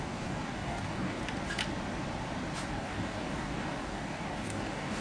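Steady whooshing hum of a biosafety cabinet's blower running, with a few faint light clicks as small plastic vials of culture medium are picked up and set down.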